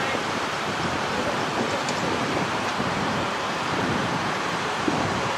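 Steady drone of idling fire-department vehicles, an ambulance and a fire engine, mixed with road traffic and wind on the microphone.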